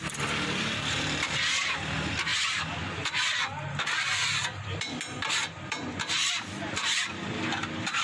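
A flat iron street-stall griddle being scraped clean in a series of short strokes, over the steady hum of an engine running.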